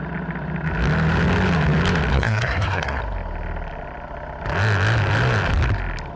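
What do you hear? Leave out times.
Dirt bike engine: a few sharp knocks and clatter.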